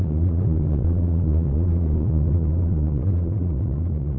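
Jet airliner heard from inside the cabin as it rolls along the runway: a loud, steady low rumble of engines and wheels with a rushing hiss above it.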